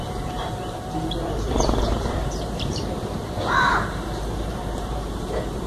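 House sparrows chirping: a few short, high chirps, then one louder, lower call about three and a half seconds in.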